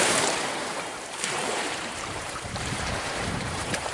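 Water splashing as feet wade through the shallows of a lake, loudest near the start, then small waves lapping at the shore with wind on the microphone.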